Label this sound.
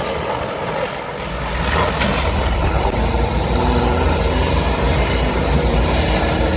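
truck engine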